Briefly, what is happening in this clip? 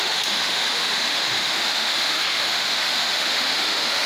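Fast-flowing floodwater rushing and churning around tree trunks, a steady rushing noise.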